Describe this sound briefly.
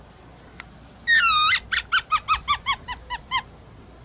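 Marmot alarm whistles.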